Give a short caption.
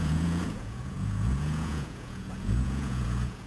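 Toyota Land Cruiser 4x4 engine revving in repeated blips.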